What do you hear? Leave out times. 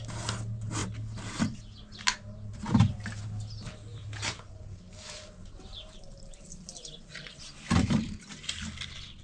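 Goats bleating now and then amid scattered knocks and clatter.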